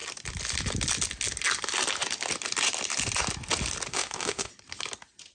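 Foil wrapper of a Topps Chrome baseball card pack being torn open and crinkled by hand: a dense crackling that stops about five seconds in.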